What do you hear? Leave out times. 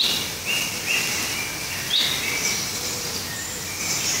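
Woodland birds calling.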